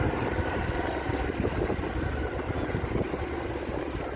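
Motorcycle engine running while water sloshes and splashes around the bike in shallow floodwater on a road, with a few brief knocks.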